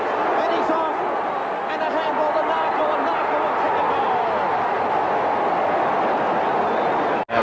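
Large football stadium crowd cheering a goal, a steady dense din of many voices with no single voice standing out, heard through old television broadcast audio.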